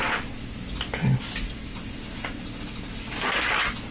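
Catalogue pages being turned by hand: two short papery rustles, one at the start and a louder one about three and a half seconds in.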